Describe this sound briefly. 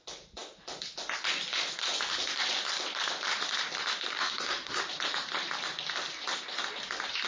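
Audience applauding.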